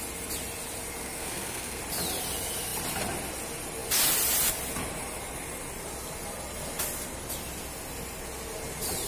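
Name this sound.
bottling machinery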